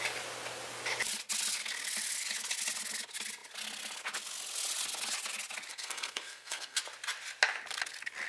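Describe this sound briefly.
Sandpaper rasping back and forth over the rigid plastic of a repaired 1966 Chrysler Newport steering wheel, hand sanding in a string of short clips separated by brief silent gaps.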